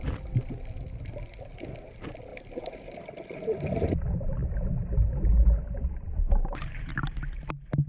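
Water and bubble noise picked up by a camera in an underwater housing: a dull, muffled rumble with bubbling as a snorkeler rises close to it. About seven seconds in, splashing and lapping waves come in as the camera breaks the surface.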